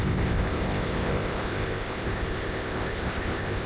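BMW S1000RR's inline-four engine running steadily at a low cruising speed, under a constant rush of wind and road noise.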